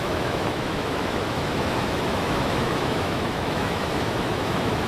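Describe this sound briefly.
Steady rush of water from a flash-flooded river pouring through a breach in the beach into the surf.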